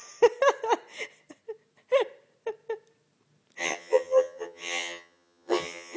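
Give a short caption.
A woman laughing hard in repeated high, breathy bouts, about five of them, the last one faint.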